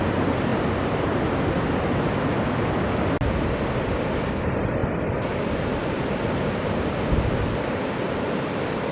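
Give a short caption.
Steady rush of river water running over shallow rapids, an even noise throughout.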